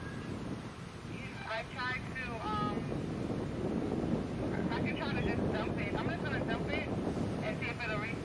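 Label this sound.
wind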